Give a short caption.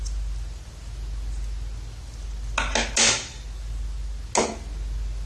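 Magnetic rods and steel balls snapping together with sharp metallic clicks.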